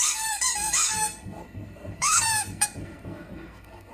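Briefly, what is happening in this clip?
A golden retriever chewing a squeaky rubber ball, setting off runs of high squeaks.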